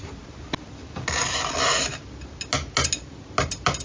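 A short scraping rub about a second in, then four sharp clicks in two quick pairs near the end as chopsticks tap together and against a ceramic plate.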